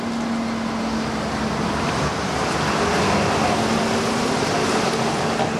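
A city bus running close by on a street: a steady low hum over even traffic noise.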